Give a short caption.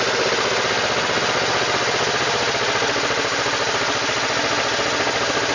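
Vladimirets T-25 tractor's two-cylinder air-cooled diesel running steadily as it pulls a seed drill through the field, with a rapid, even chugging pulse.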